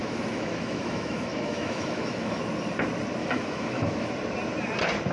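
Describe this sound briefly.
JCB backhoe loader's diesel engine running steadily as the machine drives and manoeuvres.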